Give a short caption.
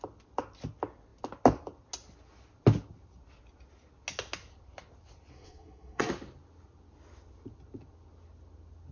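Paper-crafting handling sounds: an irregular run of taps, clicks and thunks as card stock, paper pieces and craft tools are picked up and put down.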